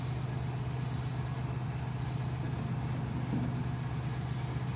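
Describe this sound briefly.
Engine of an asphalt repair truck running steadily, a constant low hum.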